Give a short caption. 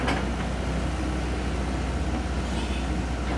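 Komatsu PC78US excavator's diesel engine running steadily under load with a low drone while its arm works in a tree.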